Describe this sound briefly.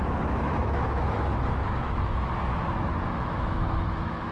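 Steady riding noise from a moving scooter or bike: wind rumbling on the microphone and wheels on the road, with faint steady hum.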